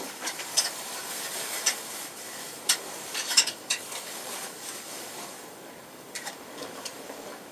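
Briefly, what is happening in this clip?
Dishes and bowls being handled and set down on a table: a series of light clinks and knocks.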